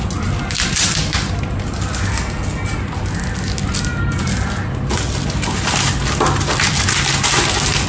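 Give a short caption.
Brown packing tape and clear plastic wrapping being peeled and torn off the ends of a motorcycle paddock stand's arms, crinkling and crackling.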